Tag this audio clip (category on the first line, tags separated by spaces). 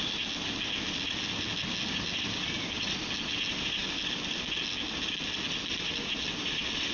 Soundscapes > Nature
alice-holt-forest Dendrophone natural-soundscape nature phenological-recording raspberry-pi sound-installation weather-data